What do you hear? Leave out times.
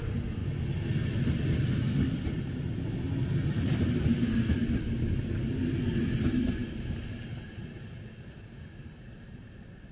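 DB Intercity passenger coaches passing through a station at speed.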